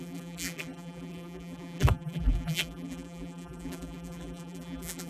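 Trading cards and packs being handled, with scattered soft clicks and rustles. A dull thump about two seconds in is the loudest sound.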